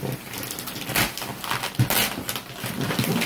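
Shiny wrapping paper on a gift box being torn and crinkled by hand, with soft rustling throughout and two louder rips about a second apart.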